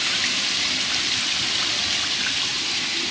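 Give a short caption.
Egg balls deep-frying in hot oil: a steady sizzle with faint scattered pops.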